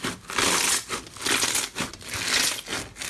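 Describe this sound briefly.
Hands kneading and squeezing slime, a dense sticky crackling and popping full of small clicks.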